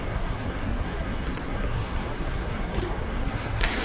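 A few faint computer-mouse clicks over a low, steady hiss.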